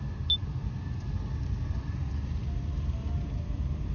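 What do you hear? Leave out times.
Kei van driving along a road: a steady low rumble of engine and tyre noise.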